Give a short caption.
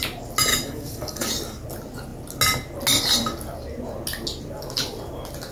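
A metal spoon clinking and scraping against a glass bowl while eating: about a dozen light, irregular clinks, some ringing briefly.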